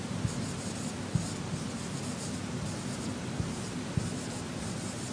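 Dry-wipe marker writing on a whiteboard: faint scratching strokes.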